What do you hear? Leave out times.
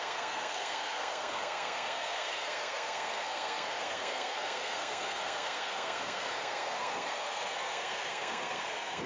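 Peppercorn A1 Pacific steam locomotive 60163 Tornado, a three-cylinder engine, running through at speed with a passenger train.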